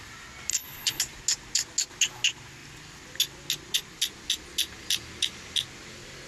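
Quick squeaky kissing sounds made with the lips to call a dog: two runs of about nine sharp smacks each, roughly four a second, with a pause of about a second between them.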